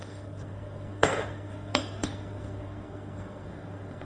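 Kitchen dishes and utensils knocking: one sharp metallic clink with a short ring about a second in, then two lighter knocks about a second later, over a low steady hum.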